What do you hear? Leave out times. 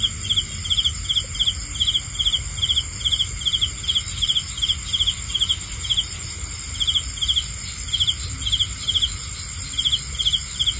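Crickets and other night insects calling.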